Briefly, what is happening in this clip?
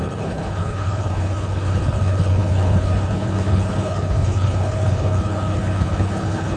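Komatsu PC600LC-8 excavator's six-cylinder diesel engine running under hydraulic load, with a steady pump whine whose pitch shifts as the arm and bucket curl in and the upper structure swings.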